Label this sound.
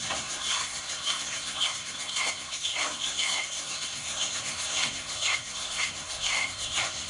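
coffee roaster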